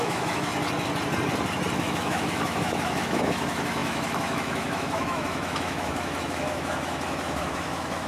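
Chevrolet Silverado pickup's engine idling steadily.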